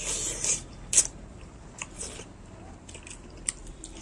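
A person biting and chewing dry smoked pork, with wet, crunchy mouth sounds. A sharp crunch comes about a second in, and a few softer clicks follow.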